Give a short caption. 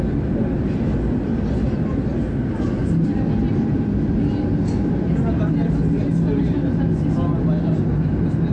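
City tram running along street rails, a steady rumble of wheels and running gear.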